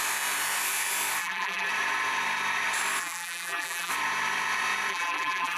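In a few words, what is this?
hammer, buffing wheel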